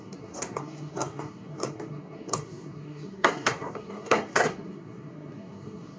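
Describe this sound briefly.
Scissors snipping small clips into the seam allowance of cloth around a curve: about a dozen short, crisp snips at uneven intervals.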